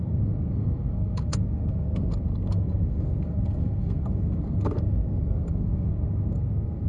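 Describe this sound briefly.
Steady low rumble of a car, heard from inside the cabin.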